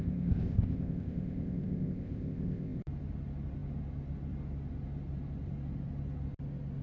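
Engine hum with a steady low drone, its pitch shifting slightly near the start. After an edit about three seconds in it becomes a bus engine running steadily, heard from inside the passenger cabin, with a short break from a second cut near the end.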